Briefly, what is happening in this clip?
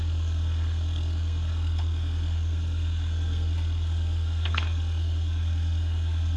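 Motor cruiser's inboard engine running steadily at low revs, a constant low hum.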